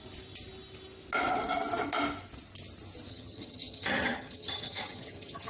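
Lumps of ghee melting in hot mustard oil in a nonstick wok, crackling and sizzling, with the sizzle growing louder in the second half. A utensil knocks against the pan a couple of times about a second in.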